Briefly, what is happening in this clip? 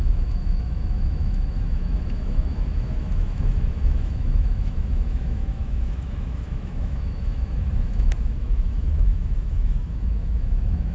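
Inside a moving car's cabin: steady low rumble of the engine and tyres on the road while driving slowly.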